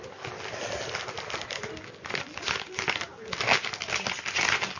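Shiny candy wrapper crinkling and rustling irregularly in a child's hands as it is unwrapped, getting louder and busier from about two seconds in.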